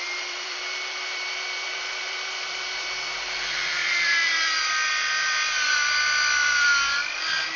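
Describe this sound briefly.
Fine-toothed hand saw cutting a wooden handle scale clamped in a vise.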